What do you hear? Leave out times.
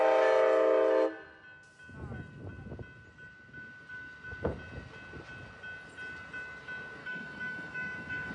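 A grade-crossing bell rings with a steady, rapid beat throughout.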